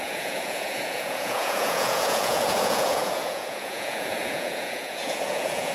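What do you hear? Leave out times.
Small ocean waves breaking and washing up a sandy beach.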